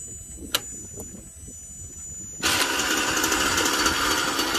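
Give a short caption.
O.S. .55 HZ-R two-stroke glow engine of a nitro RC helicopter, fitted with a tuned pipe, running loudly.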